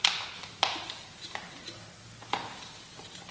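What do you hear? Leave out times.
Irregular light clicks, taps and brief rustles of hand tools and loosened parts being handled at a Yamaha Zuma scooter's handlebars, with no steady rhythm.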